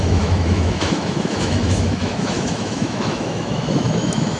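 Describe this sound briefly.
RL-class diesel locomotive RL304 running under load as it draws nearer.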